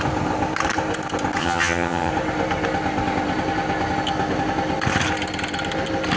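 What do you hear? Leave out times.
Two-stroke chainsaw, fuelled with diesel and with its choke closed, being pull-started several times without catching: a few short, sharp sounds from the pulls. Underneath, a small engine runs steadily throughout.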